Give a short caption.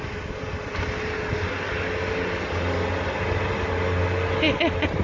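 Bobcat skid-steer loader's engine running with a steady whine.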